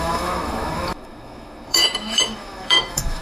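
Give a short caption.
Knife and fork set down on a stoneware plate.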